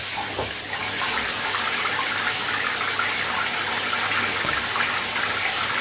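Water running steadily from a handheld shower, rinsing a wet cat standing in a bathtub.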